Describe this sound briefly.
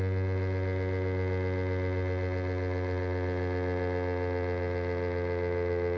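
STH-10 outdoor warning siren sounding a sustained steady tone during its monthly test. The tone is a stack of several pitches and wavers slightly.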